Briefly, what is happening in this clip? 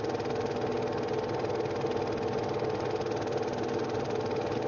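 Cine film projector running: a steady mechanical whir with a fast, even clatter of the film transport, unchanging throughout.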